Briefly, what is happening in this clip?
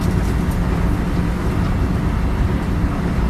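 Running noise of a JR West 223 series electric train heard inside the KuMoHa motor car: a steady, loud rumble of wheels on rail. A wheel on this set has a flat spot, which gives an abnormal flat-wheel sound.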